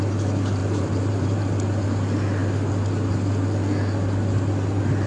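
Steady background noise: a constant low hum with an even hiss over it, unchanging throughout.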